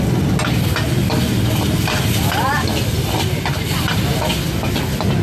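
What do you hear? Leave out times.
Noodles being stir-fried in a wok over a high flame: a steel ladle clanks and scrapes against the wok many times, irregularly, over steady sizzling.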